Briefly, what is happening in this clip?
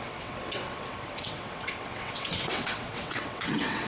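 Small plastic candy package being handled and picked at: scattered light plastic clicks and crinkles.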